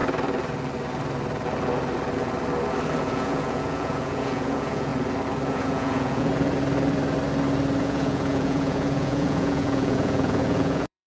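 Helicopter hovering overhead with a load slung on its long line, steady rotor and engine noise; it cuts off abruptly near the end.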